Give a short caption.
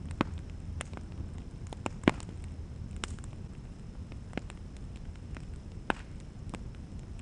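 Wood fire crackling around a water heater tank, with sharp irregular pops, a few much louder than the rest, over a low rumble.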